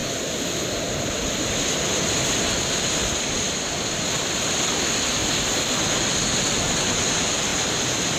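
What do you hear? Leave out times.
Whitewater rapids rushing loudly and steadily around a kayak as it runs down the river.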